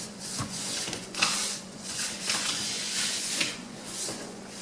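A sheet of A4 paper rustling and scraping under the fingers as it is folded in half and the crease pressed flat, in several short, faint rubs.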